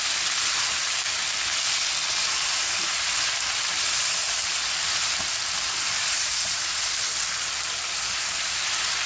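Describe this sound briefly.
Chicken leg pieces frying in hot oil in a frying pan: a steady sizzle.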